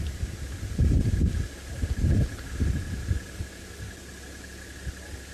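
Wind buffeting the microphone in a few low rumbling gusts, the strongest about one and a half seconds in, settling to a faint steady hiss.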